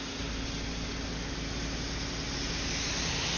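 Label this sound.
vehicle horn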